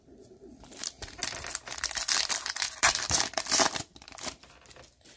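Foil wrapper of a 2022 Topps Series One baseball hobby pack being torn open by hand, crinkling and ripping for about three seconds, loudest in the middle.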